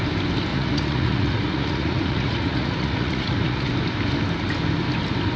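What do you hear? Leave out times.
Homemade ring doughnuts frying in hot oil, a steady sizzle with scattered small pops and crackles, over a low steady hum.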